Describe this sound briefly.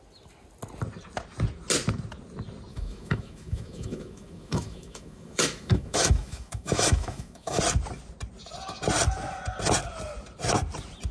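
Chef's knife chopping slices of orange vegetable into sticks on a wooden cutting board.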